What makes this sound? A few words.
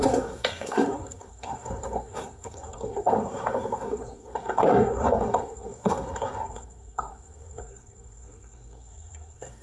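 water splashing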